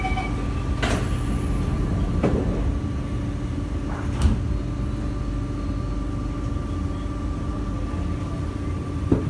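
Door-closing warning beeps on a Kawasaki & Nippon Sharyo C751B metro train, then its sliding doors closing with a knock about half a second in and another soon after. A steady electrical hum runs underneath, and a sharper knock comes about four seconds in.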